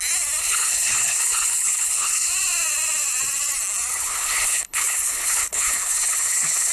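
Ratchet clicker of a multiplier fishing reel buzzing as line is pulled off the spool, its pitch wavering with the speed of the run: a shark running with the bait. It cuts out briefly twice, about four and a half seconds in.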